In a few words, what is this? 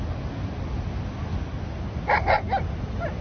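dog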